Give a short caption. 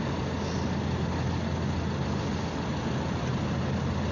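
Steady low rumble of a large cruise ship's engines and machinery as P&O's Aurora passes close by under way.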